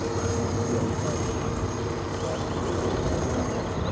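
Small motor and propeller of a Magnus-effect RC plane holding a steady hum in flight, under a low rumble of wind on the microphone.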